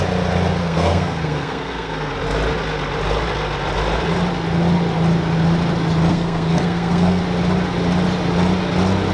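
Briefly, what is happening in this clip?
Turbocharged diesel engine of a Limited Pro Stock pulling tractor running hard and loud under load.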